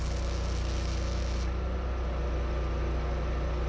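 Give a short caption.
Engine-driven welding machine running steadily.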